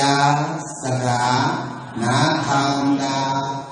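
A man's voice chanting Buddhist Pali verses in long notes held at an even pitch. There are two phrases, with a short breath-pause between them.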